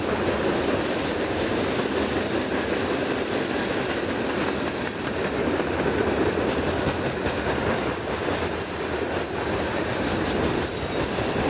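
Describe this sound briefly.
Freight train cars (tank cars, hoppers and boxcars) rolling past on steel rails: a steady, unbroken noise of wheels running on the track.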